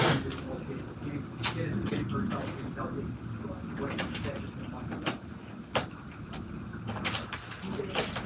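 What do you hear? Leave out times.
Hands tucking packaged snacks and a drink pouch into a plastic Easter basket: scattered sharp clicks, taps and crinkles of plastic packaging.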